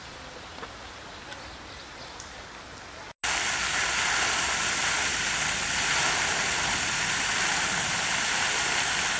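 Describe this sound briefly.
Single vertical fountain jet spraying up and splashing back into a pond.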